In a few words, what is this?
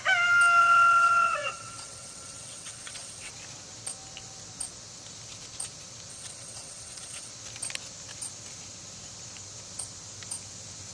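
rooster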